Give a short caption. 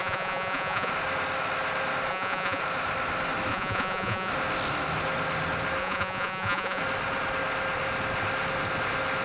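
McKeen motor car No. 22 running along the track, heard from aboard.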